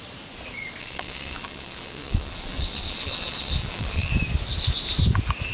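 Tui singing: clear whistled notes and short glides mixed with sharp clicks and fast high chattering runs. A low rumbling noise sits under the middle seconds.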